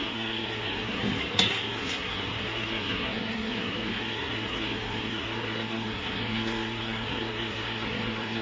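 A steady low hum over a constant hiss, as from a running motor, with a few short clicks about one and a half seconds in.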